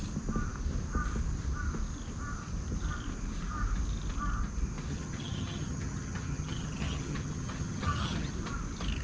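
A crow cawing in a run of short, evenly spaced calls, about two a second, from about half a second in until about four and a half seconds in, then three more caws near the end, over a steady low rumble.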